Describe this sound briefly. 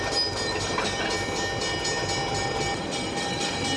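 Narrow-gauge diesel locomotive running steadily as it moves slowly past, its engine drone mixed with the rumble of the wheels on the rails.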